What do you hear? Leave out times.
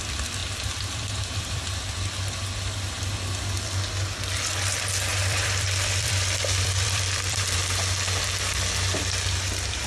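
A steady sizzling hiss with scattered sharp clicks and a low hum underneath.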